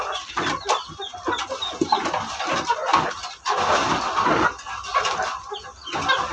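Hens clucking as they eat together from a feed bowl, with many quick taps of beaks pecking at the food.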